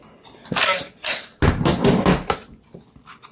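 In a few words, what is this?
instant camera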